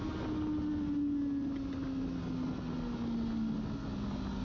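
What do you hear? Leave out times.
Kawasaki ZX-6R inline-four sportbike engine running hard at high revs, its pitch rising and falling with throttle and gear changes, under loud wind rush.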